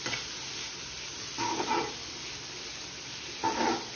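Chicken liver and gizzard pieces frying in oil in a nonstick pan, sizzling steadily. A metal spatula scrapes through them about three times.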